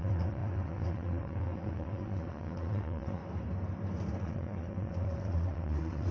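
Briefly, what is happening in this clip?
Steady low hum and rumble inside a Cologne Rhine cable car gondola as it travels along its cable, with a thin steady whine over it.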